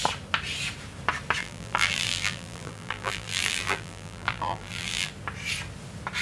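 Chalk writing on a chalkboard: a run of short scratchy strokes and light taps, faint.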